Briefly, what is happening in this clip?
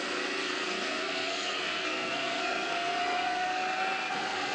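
Onboard sound of a racing go-kart's motor at speed.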